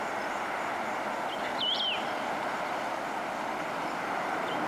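A bird calls once about two seconds in, a quick whistled phrase that sweeps up and falls away, and starts another call at the very end. Under it is a steady hum of distant lorry traffic on a highway.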